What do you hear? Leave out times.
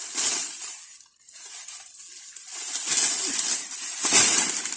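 Dry brush and dead banana leaves rustling and crunching as someone pushes through thick undergrowth.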